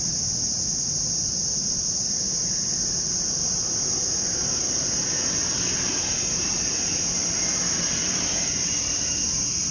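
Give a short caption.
Boeing 787-9 jet engines at takeoff thrust during the takeoff roll and lift-off, a distant jet rumble whose tones shift as the aircraft accelerates down the runway. A steady high-pitched insect chorus runs underneath throughout.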